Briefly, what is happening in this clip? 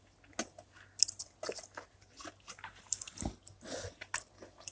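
A person chewing and smacking while eating rice and curry by hand.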